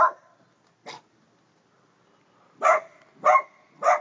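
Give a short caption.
A small dog barking repeatedly: about fifteen short, sharp barks, often in quick runs of two or three.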